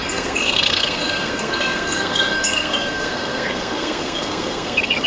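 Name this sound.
chimes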